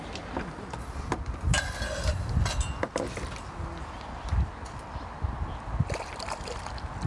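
Hooked crucian carp splashing at the water's surface as it is played to a landing net, with short clinks and knocks of the tackle.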